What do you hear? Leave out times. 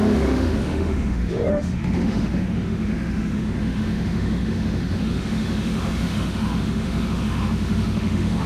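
ATV engines.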